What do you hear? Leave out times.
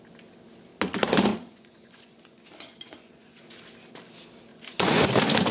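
A sledgehammer striking the plastic cabinet of a Pelco CRT monitor, about a dozen loud blows at irregular intervals, some in quick runs, with clattering after several of them.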